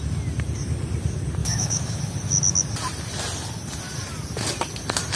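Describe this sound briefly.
Insects, cricket-like, trilling steadily and high-pitched.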